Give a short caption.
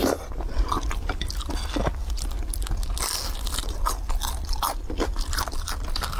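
Close-miked eating sounds: crunching and chewing of a fried beef pie, with a few longer wet slurps of soup noodles and many small mouth clicks, over a steady low hum.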